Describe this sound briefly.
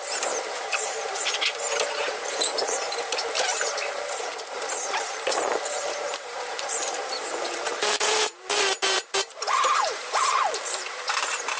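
Hand tools clinking and scraping on the steel suspension parts, with scattered sharp metallic clicks.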